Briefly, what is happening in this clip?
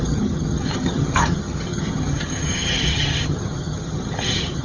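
Scattered small clicks and rattles of plastic Lego bricks being handled and pressed together.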